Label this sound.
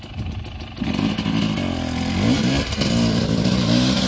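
dirt bike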